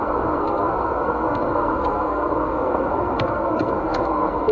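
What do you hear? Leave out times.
Icom IC-7600 shortwave transceiver receiving on the 17 m band in CW mode: a steady band hiss.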